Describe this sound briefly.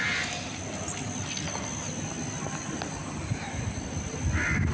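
Crows cawing faintly.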